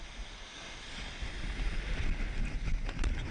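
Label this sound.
wind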